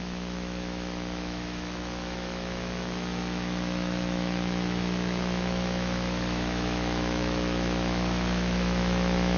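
Steady hiss with a buzzing electrical mains hum and its overtones, slowly getting louder: background noise of an old broadcast or videotape recording with no other sound over it.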